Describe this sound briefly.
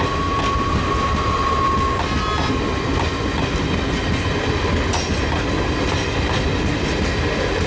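Passenger coaches of a diesel-hauled train rolling past as it pulls away, the wheels clattering steadily over the rail joints.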